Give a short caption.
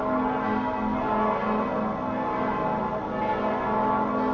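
Church bells ringing together in a continuous peal, several bells overlapping with no pause.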